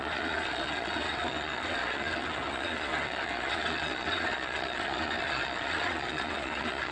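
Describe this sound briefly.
Truck-mounted borewell drilling rig running steadily while drilling, with a low regular pulsing, as water and air are blown up out of the bore around the drill pipe: the bore has struck water.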